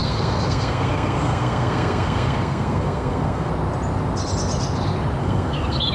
Contención Island Day 22 inner northwest - Walking to the sounds of Contención Island Day 22 Tuesday January 26th
The Poplars High Street Causey Street Linden Road
Cars bikes
and groups of schoolchildren pass
Rooftop woodpigeons chase
nod/bow
and tip in early courtship moves
Stained glass porch windows
soft blues and greys
A fan of dead ivy still clings
above the door of a front wall
North East England, England, United Kingdom, 26 January 2021